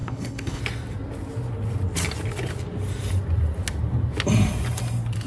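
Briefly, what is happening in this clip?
Coolant hoses being worked off the back of a thermostat housing by hand: scattered clicks, small knocks and rattles of clamps and hose fittings over a low hum.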